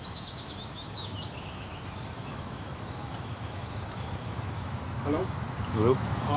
Sounds near seaside, Kabli, Estonia
grasshoppers, passing cars, german couple